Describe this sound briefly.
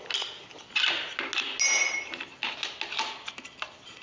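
Angle grinder carving a glued-up block of cherry and maple, running steadily against the wood in two long stretches with scattered scrapes and knocks around them.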